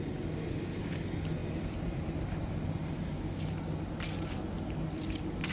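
Footsteps crunching on dry fallen leaves: a few short, crisp crackles in the second half, over a steady low hum from the surroundings.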